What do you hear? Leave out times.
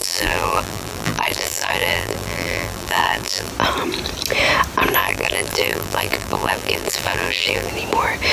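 A person whispering in short phrases with brief pauses.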